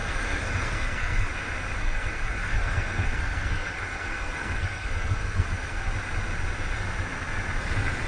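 Bicycle rolling fast on tarmac: uneven wind buffeting on the bike-mounted camera's microphone over a steady tyre hiss.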